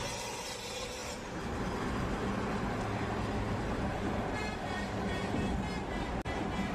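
Steady road noise from a vehicle moving at highway speed: tyre and wind rush with a low engine rumble, getting a little louder about a second in.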